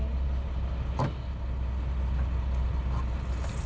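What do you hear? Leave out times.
Steady low drone of an idling vehicle engine.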